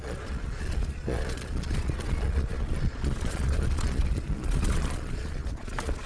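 A mountain bike riding fast down a rough trail: wind buffets the microphone in a heavy rumble, while the tyres crunch over rock and the bike rattles in scattered clicks and knocks.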